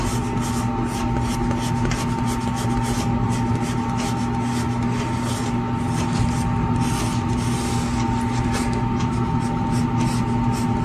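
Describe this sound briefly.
Wooden pencil scratching on paper in short repeated strokes while drawing small circles for wheels, over a steady low hum.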